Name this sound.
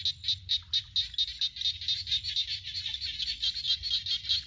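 frog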